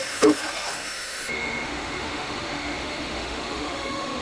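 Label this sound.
vacuum cleaner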